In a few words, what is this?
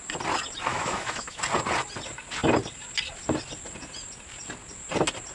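pencil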